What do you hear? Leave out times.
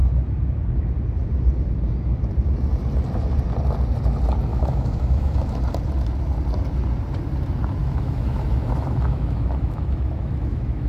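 Wind buffeting the microphone: a steady low rumble.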